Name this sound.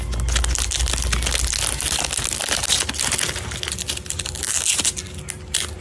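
plastic bag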